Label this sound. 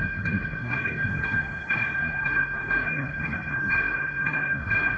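crossing bell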